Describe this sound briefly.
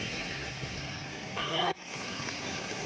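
Street traffic on a wet road: a vehicle engine running steadily under a hiss of tyres and rain.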